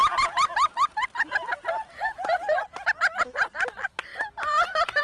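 Hard, high-pitched laughter close to the microphone: a fast, nearly unbroken run of giggles, several a second.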